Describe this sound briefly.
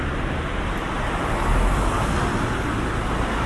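Road traffic: cars passing on the street one after another, their tyre and engine noise swelling and fading.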